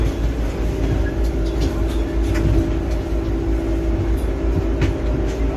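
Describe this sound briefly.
Inside a moving London double-decker bus, heard from the upper deck: a steady low rumble and hum of the bus's drivetrain.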